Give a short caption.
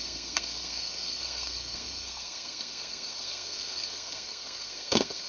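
Insects chirring steadily in a maize field, with scattered sharp snaps and rustles of corn leaves and husks as ears of corn are broken off the stalks by hand.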